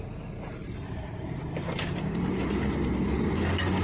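Pickup truck engine pulling harder, its sound building from about two seconds in, as the truck tries to drag a loaded gravel dump trailer in four-wheel drive while struggling for traction on loose dirt.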